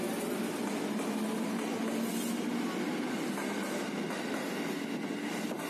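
Electric commuter train running past a station platform: a steady rumble of wheels on the rails with a low hum.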